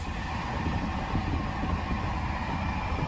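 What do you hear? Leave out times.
SNCF Corail passenger coach running at speed, heard from inside.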